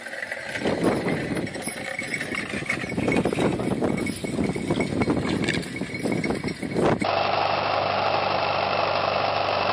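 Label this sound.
tractor engine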